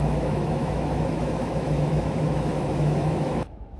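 Loud, steady running noise of a vehicle with a low hum, cutting in abruptly just after the start and cutting off abruptly shortly before the end.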